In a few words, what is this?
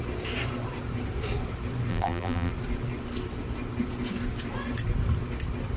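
rooster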